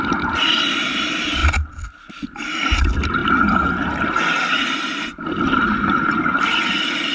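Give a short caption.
A diver's breathing heard in the water.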